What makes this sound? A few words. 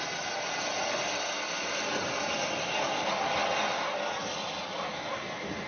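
steam train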